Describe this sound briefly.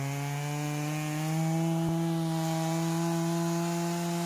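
Chainsaw running at high speed while cutting through a tree trunk.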